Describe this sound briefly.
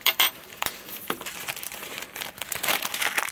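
Plastic bag crinkling and rustling as whole coriander and mustard seeds are poured from jars and handled, with small clicks and rattles.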